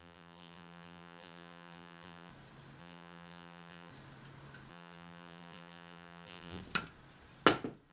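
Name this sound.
cat toy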